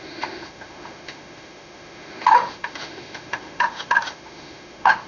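Metal fork clinking and scraping against a small tin can while mushrooms are picked out of it: scattered sharp clicks, the loudest about two seconds in and another cluster near the end.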